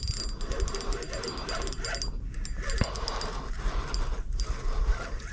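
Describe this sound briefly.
Fishing reel ticking rapidly as a hooked bass is fought and reeled in.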